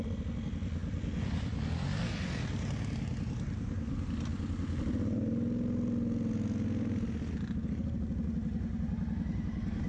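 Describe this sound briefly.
Quad bike (ATV) engine running under the rider, its pitch rising and falling as the throttle is worked over rough off-road ground.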